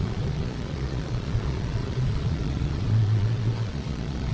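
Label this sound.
rumble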